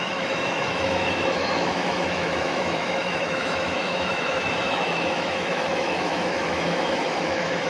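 JR East E257 series electric train passing close by: a steady rush of wheels on rail with a faint held hum running through it.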